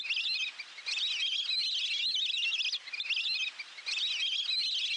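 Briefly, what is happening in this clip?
Lesser whistling ducks calling.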